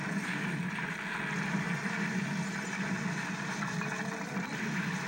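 Steady rushing of floodwater through a house, with a constant low rumble under it.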